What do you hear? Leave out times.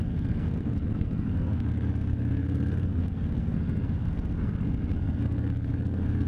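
Harley-Davidson V-twin motorcycle engine running steadily at cruising speed during a ride, holding a fairly even pitch.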